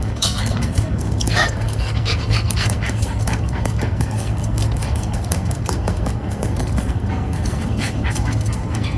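Miniature Schnauzers panting, with a couple of short high squeaks about a half and one and a half seconds in.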